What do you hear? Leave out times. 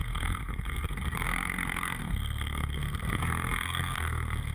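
Off-road vehicle engine running while riding along a snowy trail.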